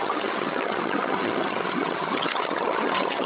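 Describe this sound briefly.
Water rushing and splashing along a kayak's hull as it moves, with a few small knocks.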